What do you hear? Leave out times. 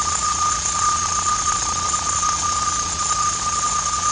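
A steady high-pitched electrical whine with a low hum and hiss underneath, unchanging throughout, with no game or crowd sounds standing out. It is typical of interference on an old videotape recording's audio track.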